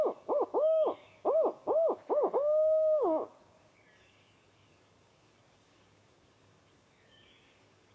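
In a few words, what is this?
owl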